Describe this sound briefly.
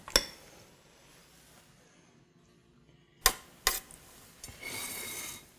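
A metal spoon clinking and tapping against a metal springform pan and a mixing bowl while ricotta cheese mixture is scooped in. There are scattered sharp clinks.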